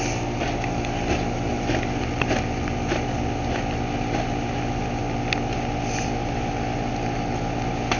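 Ruud Achiever RP14 heat pump running in defrost mode: a steady mechanical hum with several held tones and scattered faint ticks.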